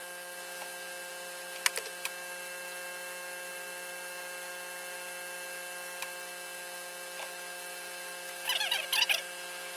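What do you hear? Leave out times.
Steady electrical hum made of several fixed tones.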